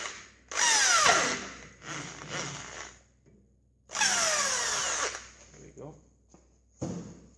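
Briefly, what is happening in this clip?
Corded electric hand drill boring into a steel oil gallery plug in an air-cooled VW crankcase, to drill it out for removal. It runs in about eight short bursts, the trigger let off between them so the motor whine falls away each time before starting again.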